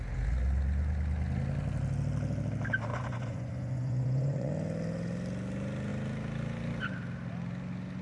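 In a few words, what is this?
car engine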